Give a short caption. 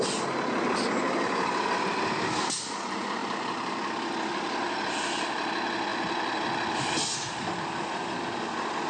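2015 New Flyer XD40 Xcelsior diesel city buses running close by as they pull in and away from the stop, with several short, sharp air-brake hisses.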